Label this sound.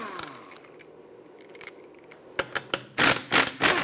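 impact wrench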